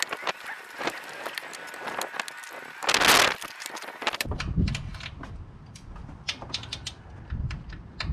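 Scattered clicks and knocks of hand tools at work on a starter's lower mounting bolt from under the car, with a short loud rush of noise about three seconds in, then a low rumble with sparser clicks.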